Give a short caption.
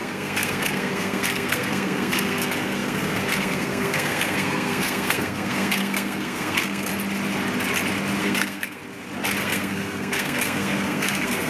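Kalsi KMC-7000 chain-feeder thread book sewing machine running: a dense, rapid mechanical clatter of the sewing head over a steady motor hum.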